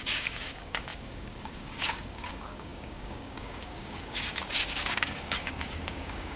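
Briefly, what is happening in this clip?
Paper pages of a comic book being turned by hand: a run of separate rustling swishes at irregular intervals, with a few sharp paper snaps.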